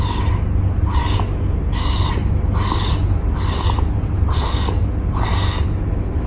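A child blowing puffs through a straw into a bowl of soapy water, making breathy bubbling puffs. There are about seven, a little under a second apart, and they stop near the end.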